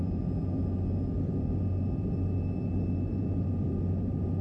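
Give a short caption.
Steady in-flight cabin noise of a CRJ200 regional jet: a deep, even rumble of airflow and its rear-mounted GE CF34 turbofans, with a faint steady whine above it.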